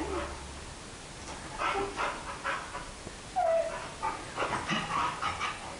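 A dog whimpering and yipping in short, scattered calls, with a longer low whine starting near the end.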